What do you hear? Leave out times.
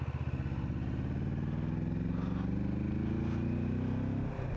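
Kawasaki Versys 650's parallel-twin engine pulling uphill under load.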